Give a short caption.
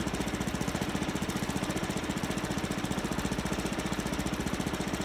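An engine running steadily at a constant speed.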